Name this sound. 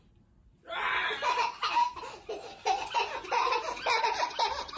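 laughter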